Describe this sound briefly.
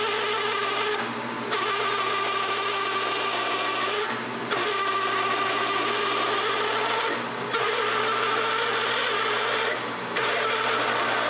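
Metal lathe starting up suddenly and running steadily with a constant gear whine while a carbide tool turns a steel bar.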